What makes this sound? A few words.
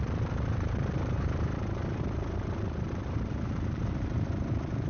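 helicopter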